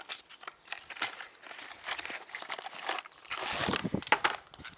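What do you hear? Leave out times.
Plastic packaging bag crinkling and a cardboard toy box rustling as a plastic-wrapped toy train engine is handled and pulled out of its box: irregular crackles, rustles and small taps.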